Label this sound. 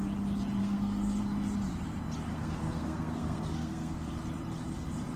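engine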